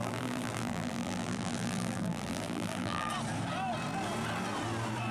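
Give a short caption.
Several stock compact race car engines running hard on a dirt oval, their pitch rising and falling over and over as the cars speed up and slow down through the laps.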